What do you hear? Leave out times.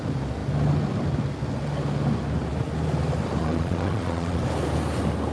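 A boat's engine running steadily with a low hum as the boat turns, under wind buffeting the microphone and the wash of water.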